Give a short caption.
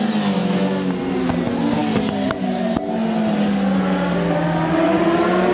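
Racing motorcycles passing on a track, several engine notes overlapping, each falling in pitch as the bike goes by.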